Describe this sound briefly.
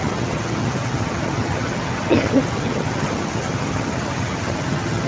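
Steady rush of water pouring over a small cascade into a shallow stream.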